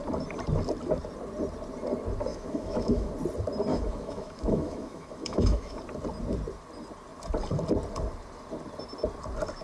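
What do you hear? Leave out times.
Water sloshing and splashing against a kayak's hull, surging unevenly, with scattered short knocks.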